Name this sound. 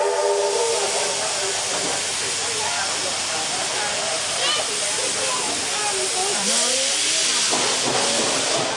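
steam locomotive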